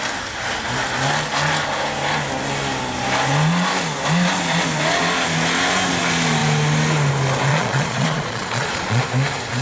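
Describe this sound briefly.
Suzuki hatchback slalom car's engine revving hard and dropping off again and again as the car accelerates and brakes through tight tyre-stack gates.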